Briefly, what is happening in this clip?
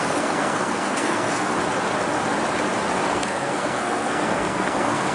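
Seawater washing and splashing steadily over shoreline rocks and pebbles.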